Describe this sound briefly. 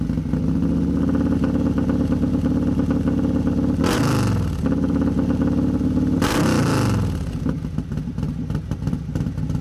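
Harley-Davidson Milwaukee-Eight V-twin built out to 128 cubic inches with a Feuling 538 cam, through D&D Big Bore exhaust. It first pulls hard up through the gears, its revs climbing and dropping at each shift.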